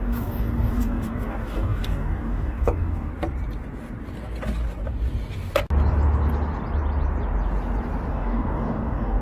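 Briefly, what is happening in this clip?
Scattered clicks and light rattles of the plastic front bumper and its wiring connectors being handled, over a steady low rumble.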